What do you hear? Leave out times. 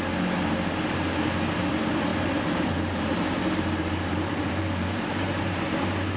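Class 185 Desiro diesel multiple unit's Cummins diesel engines idling.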